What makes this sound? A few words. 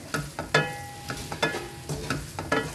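stirring pot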